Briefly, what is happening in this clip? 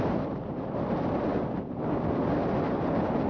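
Strong, gusty mountain wind buffeting the camera's microphone.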